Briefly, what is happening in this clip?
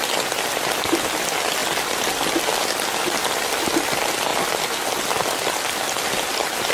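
Steady rain: a constant hiss of falling rain with many scattered individual drop ticks, unchanging in level throughout.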